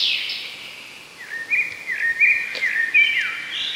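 Birdsong: a run of high chirps and short whistled notes, some stepping up and others falling, over a faint outdoor background hiss.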